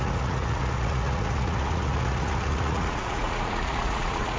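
Cessna 150's four-cylinder Continental O-200 engine idling, heard from inside the cabin as a steady low drone that eases off a little about three seconds in.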